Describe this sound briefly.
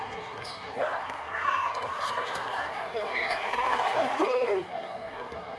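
Basketball being dribbled on a hardwood gym floor, with a crowd's voices and shouts filling the hall.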